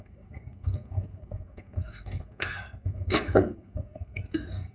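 Mouth and throat sounds of someone drinking soft drink from a bottle: swallows and small wet clicks in a few short, separate bursts, the sharpest a click about two and a half seconds in.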